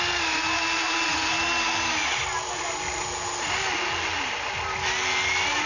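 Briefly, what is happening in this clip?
Electric motors of a Huina RC excavator whining as it works the boom, arm and bucket.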